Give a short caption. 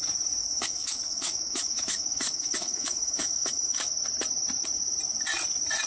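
Steady high-pitched chirring of insects.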